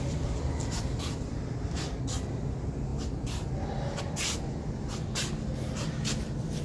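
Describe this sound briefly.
Handling noise from a phone being panned by hand: scattered faint clicks and rustles over a low steady rumble.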